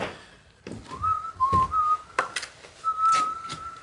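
A person whistling a slow tune, mostly long held notes, over scrapes and taps of a trowel working mortar into the joints of a stone wall during pointing.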